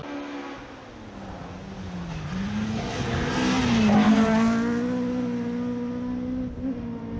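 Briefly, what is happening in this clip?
Rally cars' engines revving hard on a gravel stage, several cars approaching and passing one after another. The pitch climbs through each gear and drops at the shifts, and each car is loudest as it goes by.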